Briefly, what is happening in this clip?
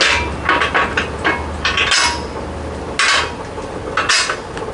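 Metal clanking and clinking as a steel tractor rim and its cast iron wheel centre are handled and fitted together: about a dozen sharp, irregular knocks, some ringing briefly.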